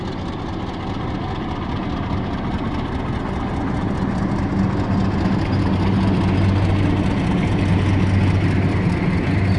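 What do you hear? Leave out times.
Diesel locomotive of a passenger train approaching and passing, its engine's low hum and the train's rumble growing steadily louder.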